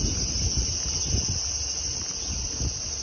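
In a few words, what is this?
insects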